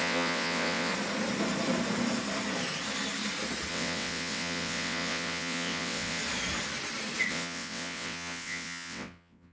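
Cordless drill running a 6-inch hole saw in reverse, grinding up through 5/8-inch drywall ceiling. It cuts steadily and stops suddenly about eight and a half seconds in.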